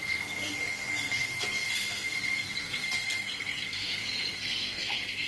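Insects chirring steadily in one high, unbroken tone, with a few light clinks of cookware.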